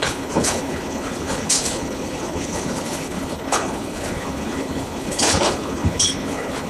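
Pencil strokes on paper: short scratchy swishes every second or two, the loudest a pair about five and a half seconds in, over a faint steady hum.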